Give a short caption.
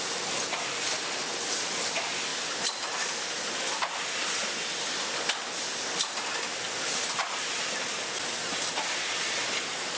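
Ice cream stick-bar production machinery running: a steady mechanical din with constant clattering and many sharp, irregular clicks from the chain conveyor and mould trays.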